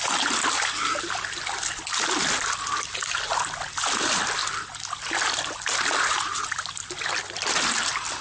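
Pool water splashing and sloshing as both arms sweep forward and back through it, in surges about every two seconds.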